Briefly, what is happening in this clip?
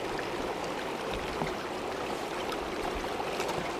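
Shallow creek running over rocks: a steady rush of flowing water.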